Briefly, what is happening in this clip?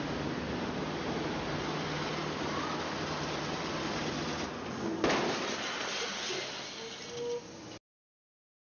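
Street traffic noise.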